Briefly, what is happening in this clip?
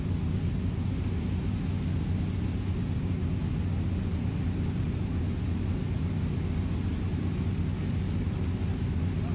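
A boat's outboard engine running steadily at low speed, a loud, even low drone.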